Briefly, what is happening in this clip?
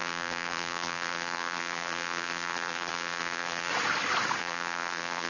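Stream water flowing steadily.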